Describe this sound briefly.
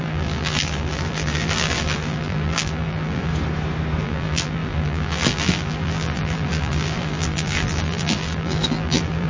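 Small metal hand tools and parts being picked up and set down on a workbench mat: a dozen or so scattered light clicks and clinks over a faint steady hum.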